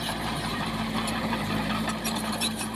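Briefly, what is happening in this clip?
Diesel engine of heavy earthmoving machinery running steadily under work.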